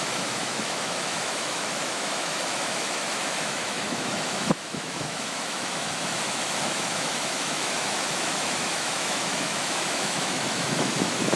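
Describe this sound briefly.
Turkey River whitewater rushing steadily through rock arch rapids, running high and fast after heavy rain.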